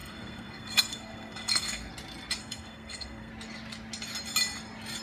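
Metal safety clip and harness hardware clinking against a steel cable on a ropes-course bridge: several sharp clinks with a short ring, the loudest about half a second in.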